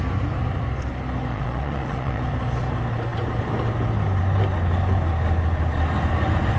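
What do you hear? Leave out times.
Detroit Diesel Series 60 14.0-litre inline-six diesel of a Freightliner Columbia semi tractor, running steadily and loudly, with its pitch shifting a few times as it is worked.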